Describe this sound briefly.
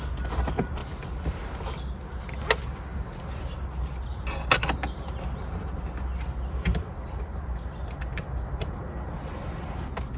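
Hands working the plastic overhead console trim and dashcam power cable: scattered light clicks, taps and rustles over a steady low rumble, with a few sharper clicks.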